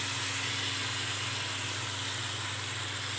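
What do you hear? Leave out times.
Raw mutton pieces sizzling in a hot wok, stirred with a wooden spatula that knocks and scrapes against the pan.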